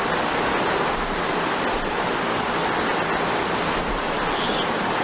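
Steady, loud, even hiss-like noise with no speech.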